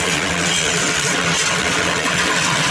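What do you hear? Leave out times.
A steady low mechanical hum, with a few light clicks of a steel spatula against the tawa as an aloo paratha is turned on it.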